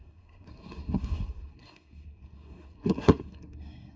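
Clothing rustle and phone-handling noise as a person gets up off a carpeted floor, with a short, sharp knock about three seconds in that is the loudest sound.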